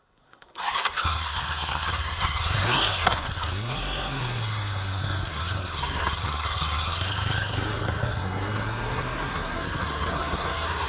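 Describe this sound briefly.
Honda touring motorcycle being started.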